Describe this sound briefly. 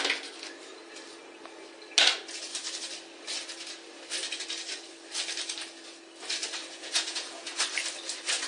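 Dark clothes being rubbed, pressed and lifted by hand in a plastic tub of soapy water, with irregular splashing and the rub of wet fabric.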